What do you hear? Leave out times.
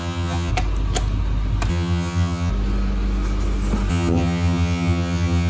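Steady low hum of room noise.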